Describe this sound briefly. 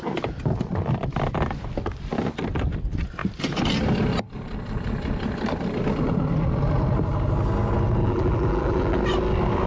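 Wind buffeting the microphone and water slapping against an inflatable boat's hull.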